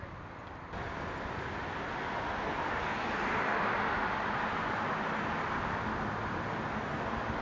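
Road traffic noise: a steady rushing hiss of passing vehicles that steps up about half a second in and grows louder over the next few seconds.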